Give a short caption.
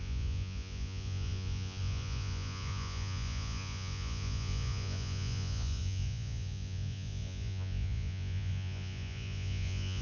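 Petrol-engined yard equipment droning steadily.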